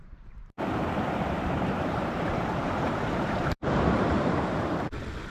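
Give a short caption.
Rushing mountain stream tumbling over boulders: a loud, even rush of water.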